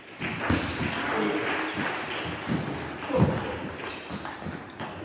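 Table tennis rally: the celluloid ball ticking off the bats and the table in a string of short, sharp clicks. The clicks sit over a steady background haze of hall noise.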